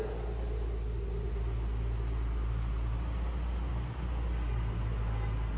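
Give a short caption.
V8 engines of a Corvette C7 Z06 and a Dodge Challenger Scat Pack idling with a deep, steady rumble. It comes in several spliced clips.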